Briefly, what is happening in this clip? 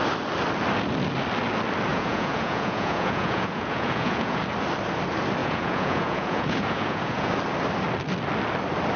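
Steady, loud rush of airflow over the onboard microphone of an FPV aircraft in flight.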